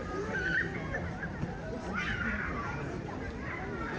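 Indistinct background chatter of people's voices, some of them high-pitched, with two short bursts about half a second and two seconds in.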